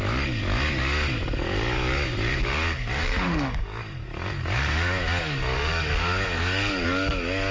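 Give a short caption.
Dirt bike engine revving hard in repeated bursts, its pitch rising and falling over and over as the bike is worked up a rutted trail.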